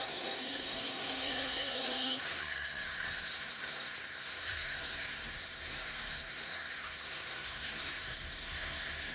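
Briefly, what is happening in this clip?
Angle grinder cutting 4 mm steel plate with a steady whine.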